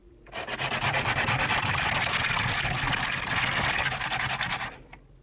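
A pebble rubbed back and forth on wet sandpaper, a steady gritty rasp lasting about four seconds, as the stone is wet-sanded smooth. A single small tap comes just before it.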